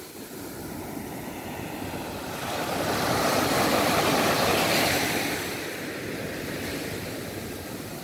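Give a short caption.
Small surf breaking and washing up a sandy beach.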